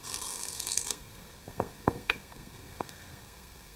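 Celery being worked into a julienne slicer's funnel: a scraping, crunching rustle lasting about a second, then several sharp clicks and knocks.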